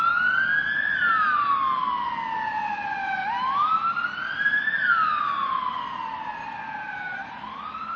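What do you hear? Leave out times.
Emergency vehicle siren wailing.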